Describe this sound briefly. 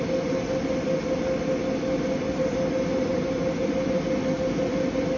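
Fiber laser engraving machine and its fume extraction running while engraving: a steady hum with one constant mid-pitched tone.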